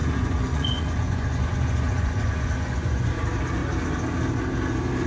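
Steady low background hum with a few steady low tones, and a short faint high beep about half a second in.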